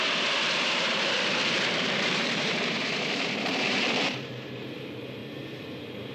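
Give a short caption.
Four-engined jet airliner in flight.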